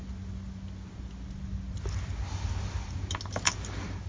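A few faint clicks of glass beads and metal findings knocking together, bunched about three and a half seconds in, over a soft rustle of cloth as a beaded dangle is handled and set down.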